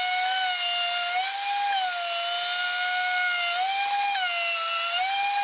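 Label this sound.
router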